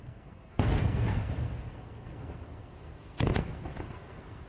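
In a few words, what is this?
fireworks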